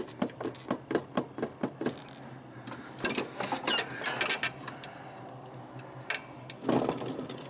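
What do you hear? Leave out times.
Riding mower blade spindle turned by hand at its pulley, giving a rough, irregular run of clicks and grinding rattles from its bearings. The bearings are worn out.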